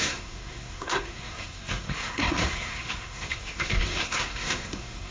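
A handful of faint, separate clicks and soft knocks from painting supplies being handled: a paint cup and brush picked up and moved.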